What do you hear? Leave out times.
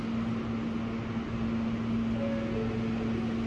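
An Alstom R160A subway car stands in the station with its equipment giving a steady hum.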